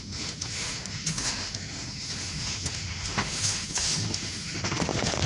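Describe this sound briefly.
A scattered patter of small taps from swarming bees striking the car's windshield and body, heard from inside the cabin over a low steady rumble.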